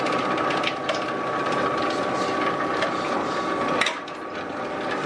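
Robot Coupe vegetable preparation machine running, its motor giving a steady whine while a cucumber is pushed down the cylindrical feed tube and cut by a 2 mm slicing disc. A knock comes about four seconds in, after which it runs a little quieter.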